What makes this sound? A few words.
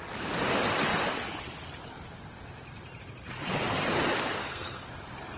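surf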